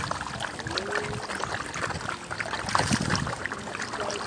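A dense crowd of pond fish thrashing and splashing at the water's surface, a continuous churning and slapping of water with a louder burst about three seconds in.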